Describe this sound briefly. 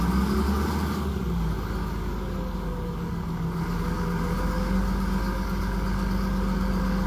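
Caterpillar 972G wheel loader's diesel engine running steadily at idle.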